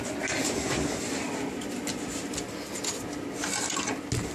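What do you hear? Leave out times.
Irregular clicks, taps and clatter of the metal chassis and screws of a vintage hi-fi tuner being handled and unscrewed with a screwdriver.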